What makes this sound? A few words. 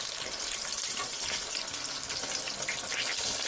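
deep frying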